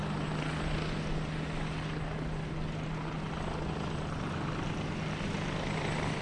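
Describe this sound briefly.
Historic Westland helicopters flying a display overhead: engines and rotor blades make a steady drone over a low hum.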